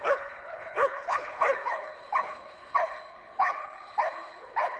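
A dog barking repeatedly in short barks, about two a second.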